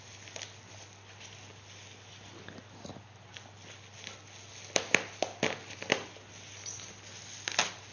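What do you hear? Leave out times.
Taped black plastic parcel wrapping being handled and torn open by hand.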